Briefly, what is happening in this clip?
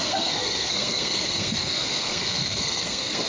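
Steady high-pitched drone of forest insects.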